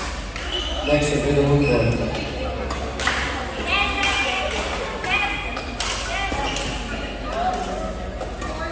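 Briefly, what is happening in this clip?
People talking and calling out in a large indoor sports hall, with scattered sharp knocks and clicks and a steady hum from the hall.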